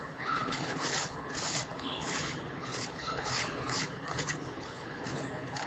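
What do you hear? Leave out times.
A hand scraping and sweeping loose dry soil across a concrete floor: a faint series of short, irregular gritty scrapes.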